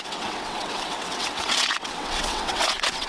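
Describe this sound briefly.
Fresh green corn husks being torn and peeled off the ears by hand: a series of brief ripping, rustling tears.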